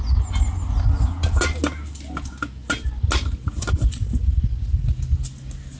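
A few sharp clinks and knocks of a metal cooking pot and its lid being handled, over a low steady rumble.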